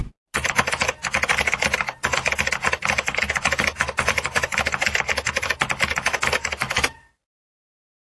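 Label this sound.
clicking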